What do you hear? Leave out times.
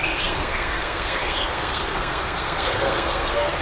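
Outdoor garden ambience: small birds chirping on and off over a steady background hiss and low hum.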